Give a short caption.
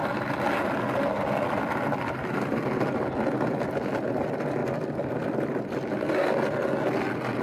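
Skateboard wheels rolling steadily over rough asphalt as the board is towed behind a bicycle, a continuous rumble.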